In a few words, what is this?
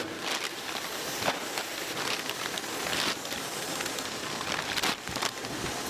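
factory machinery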